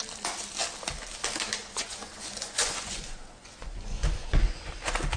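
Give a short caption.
Plastic and foil packaging crinkling and tearing in irregular crackles as a box of trading-card packs is unwrapped and opened.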